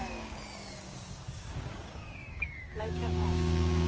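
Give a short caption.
Goblin 570 Sport electric RC helicopter flying.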